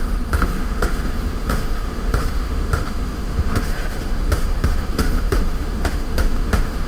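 Light, irregular clicks and taps, about two or three a second, from a pen display's stylus and the computer controls being worked while painting.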